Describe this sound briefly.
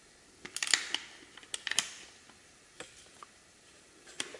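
Scattered light clicks and rattles of hard plastic parts being handled: a grinder dust shroud and its clamp ring being fitted onto an angle grinder's gear head.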